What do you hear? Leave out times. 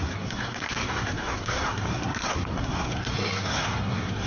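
Fresh banana leaf being folded and crinkled by hand around a stuffed eggplant, with irregular rustles and sharp crackles over a steady low hum.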